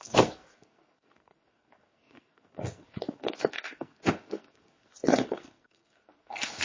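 Crinkling rustles and soft knocks of things being handled, coming in short separate bursts, with a longer, denser rustle near the end.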